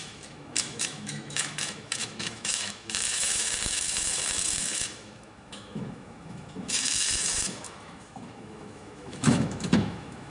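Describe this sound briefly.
Electric arc welding on a metal frame.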